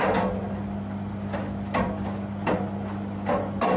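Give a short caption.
Washing machine drum turning with a steady motor hum.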